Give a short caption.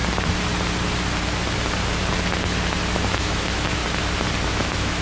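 Steady hiss and low hum of an old film soundtrack, with a few faint scattered clicks.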